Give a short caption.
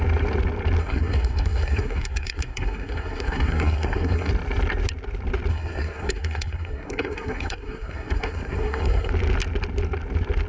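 Wind buffeting the microphone and the rattle of a single-speed cyclocross bike ridden over rough ground, with a steady low rumble and frequent sharp clicks and knocks.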